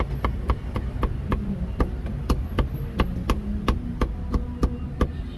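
Steel meat cleaver chopping cooked meat on a thick round wooden chopping block: a steady run of sharp chops, about four a second.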